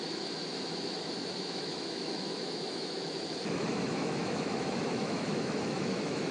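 Optimus Crux canister gas stove burning at full flame: a steady hiss of gas rushing through the burner head. Its tone shifts slightly about three and a half seconds in.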